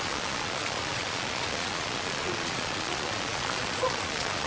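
Steady, even hiss of wet outdoor ambience, with a short faint chirp about three and a half seconds in.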